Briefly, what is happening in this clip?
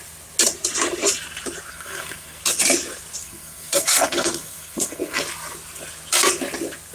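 Kitchen clatter: dishes, pots and utensils clinking and knocking at irregular intervals, with brief splashes of water.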